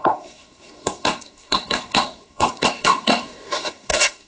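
Steel brick trowel tapping a red engineering brick down into its mortar bed: a quick series of sharp taps, each with a short metallic ring, about fifteen in small groups. About four seconds in comes a short scrape as the trowel cuts away squeezed-out mortar.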